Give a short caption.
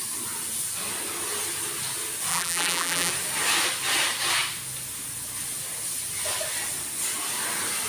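A steady hiss.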